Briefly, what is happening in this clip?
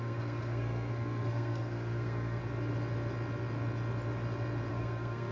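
Steady low electrical hum with an even background hiss: room tone, with no sound from the drops falling into the water.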